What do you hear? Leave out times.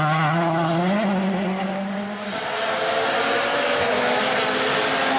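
Rally1 and Rally2 cars' turbocharged four-cylinder engines at full throttle on a tarmac stage, one car after another, revving hard with the pitch rising and falling through gear changes.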